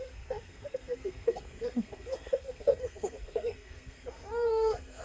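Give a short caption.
Baby vocalising: short, choppy sounds.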